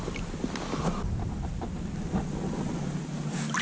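Light water lapping and dripping beside a kayak hull, then near the end a sudden loud splash as a large fish kicks free at the surface on release.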